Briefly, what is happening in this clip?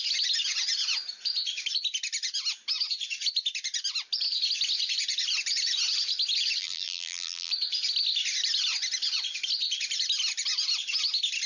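A flock of whistling ducks (belibis) calling without pause, many thin, high whistles overlapping in a busy chorus, with a few very brief breaks. It is a lure-call recording played to draw wild whistling ducks in.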